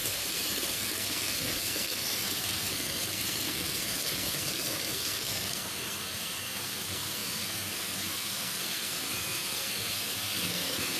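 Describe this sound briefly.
N-gauge model container freight train running on the layout's track: a steady rolling hiss of small wheels on rails.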